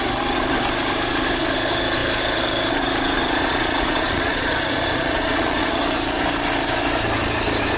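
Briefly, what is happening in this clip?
Yamaha Big Bear 350 ATV's single-cylinder four-stroke engine running as the quad is ridden, its note rising and falling with the throttle.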